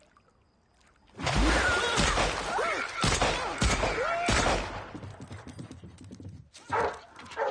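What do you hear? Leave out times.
A woman screaming wildly.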